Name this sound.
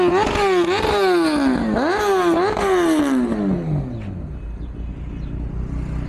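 motorcycle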